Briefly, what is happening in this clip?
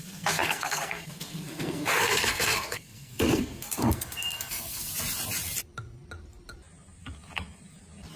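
Seafood being handled and cut: shells clinking and clattering in a steel tray, a knife cracking and scraping through a lobster's shell on a cutting board, in a series of sharp knocks and scrapes.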